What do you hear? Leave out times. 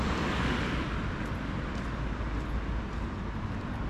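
Road traffic on a busy avenue.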